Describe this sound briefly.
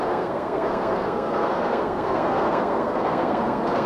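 Steam locomotive running at speed, heard from inside the cab.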